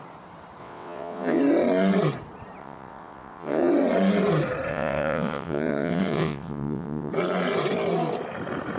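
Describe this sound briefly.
Male lion roaring.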